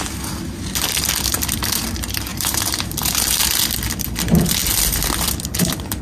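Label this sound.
fabric rustling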